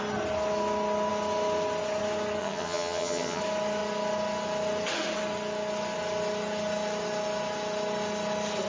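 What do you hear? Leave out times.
Hydraulic press running.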